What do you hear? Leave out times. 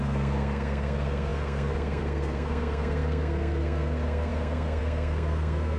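Caterpillar skid-steer loader's diesel engine running steadily with a loud, even low hum while the machine drives off.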